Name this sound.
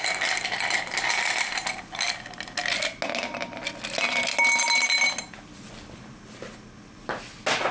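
ice cubes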